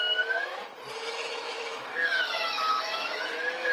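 Baby Brezza formula machine running its dispensing cycle: its motor whines, the pitch swooping down and back up in slow curves, as it measures formula powder into warm water and mixes it into the bottle.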